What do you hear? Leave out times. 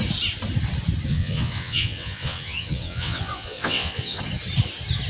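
Many small birds chirping and calling, short quick notes overlapping throughout, over a low, gusty rumble of wind on the microphone.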